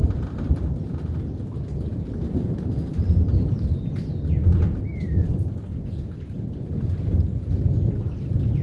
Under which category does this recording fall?
Soundscapes > Nature